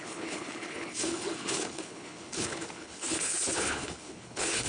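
A few small clicks and scrapes of tweezers working a pin out from between a micro toy car's plastic wheel and steering knuckle. The loudest comes a little past three seconds in.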